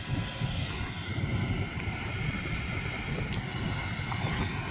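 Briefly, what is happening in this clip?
Rice combine harvester running at work, its engine and threshing machinery cutting lodged rice.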